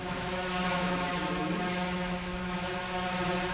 Lyon, La Friche R.V.I., guided visit, electric saw
Visit of la Friche RVI, a disabled factory where more than 300 artists live and work. By the end of july 2010 this place will be closed by local authorities.
Lyon, France, 7 July 2010